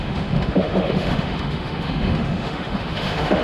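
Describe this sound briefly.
Steady rush of wind and moving water, with a few faint brief clicks and knocks.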